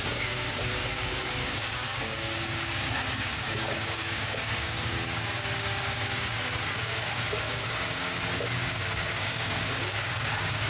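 Steady hiss of gourami steaming and sizzling on hot rock salt in a wok, with a few faint ticks as the fish are turned by hand.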